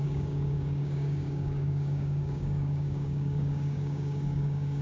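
Mercury F80 EFI four-stroke outboard running steadily with the boat under way, a steady low engine drone over the rush of wind and water along the hull.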